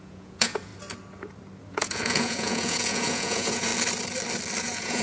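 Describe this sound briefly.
A tack weld on a 4-inch weld neck flange and pipe: a few sharp metallic clicks.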